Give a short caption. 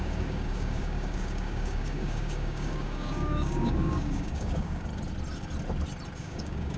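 Isuzu KB300's 3.0-litre four-cylinder turbo-diesel engine and exhaust under way, heard from beneath the pick-up, its note rising and falling with the throttle.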